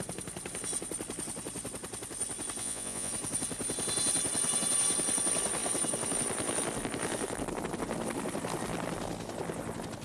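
Mi-24 attack helicopter flying low: rapid, even chop of the main rotor blades over a steady high turbine whine. It grows louder through the middle and eases slightly near the end.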